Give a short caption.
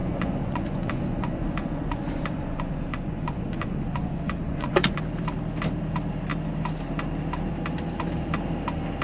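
Volvo FH540 truck running on the road, heard from inside the cab: a steady engine drone with road noise.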